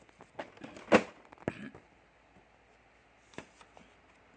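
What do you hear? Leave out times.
Hands handling paper and the plastic body of an inkjet printer: irregular clicks, taps and light knocks.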